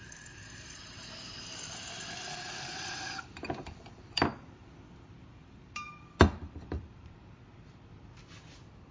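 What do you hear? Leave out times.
Nitrous-oxide-charged cold brew coffee jetting from a whipped cream dispenser's nozzle into a glass.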